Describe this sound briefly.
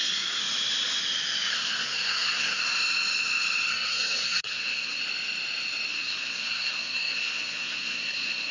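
F-15E Strike Eagle jet engines running on the flight line: a steady high whine over a rushing rumble.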